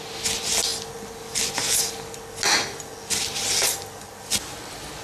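Chef's knife slicing an onion into thin rounds on a white plastic cutting board: a few irregular cuts, each a short scrape ending in a light tap of the blade on the board, with one sharper knock about two and a half seconds in.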